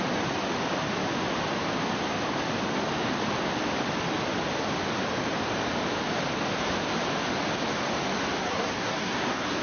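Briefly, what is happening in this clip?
Steady rush of foaming whitewater churning through a concrete slalom channel.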